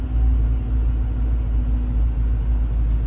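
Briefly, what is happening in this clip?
Toyota Sequoia's 5.7L i-Force V8 idling, a steady low rumble heard from inside the cabin.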